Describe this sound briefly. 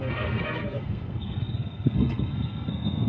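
Outdoor street noise with indistinct voices of men talking nearby and a running vehicle.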